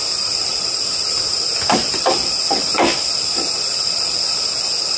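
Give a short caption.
Steady, high-pitched insect chorus, like crickets.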